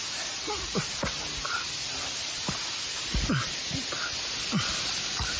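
A person breathing hard from exertion, with several short breathy grunts that each drop in pitch, over a steady hiss and a few sharp clicks.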